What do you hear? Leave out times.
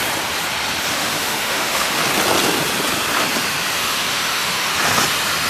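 Snowmaking gun hissing loudly and steadily.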